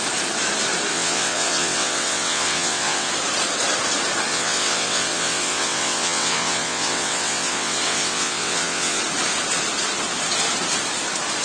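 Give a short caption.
Heavy rain mixed with hail pelting wet paving stones: a steady, dense hiss with fine ticks of hailstones striking.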